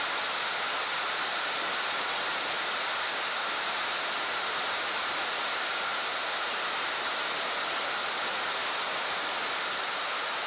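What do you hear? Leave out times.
Steady rush of a Cessna T210's engine, propeller and airflow in flight, with a steady high hum running through it.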